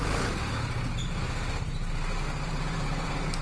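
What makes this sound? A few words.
motorcycle engine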